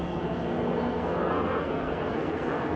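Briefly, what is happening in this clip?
An aircraft flying over.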